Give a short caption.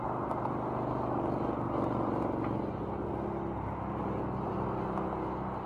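Road traffic: cars driving through the intersection.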